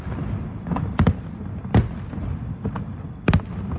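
Aerial firework shells bursting overhead in a quick series of sharp booms, about six in four seconds, some in close pairs, with a low rumble between them.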